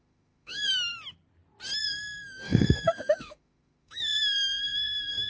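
A kitten meowing four times in a high voice: a very short call, then one that rises and falls, then two long, fairly level meows. A few low knocks sound under the third meow.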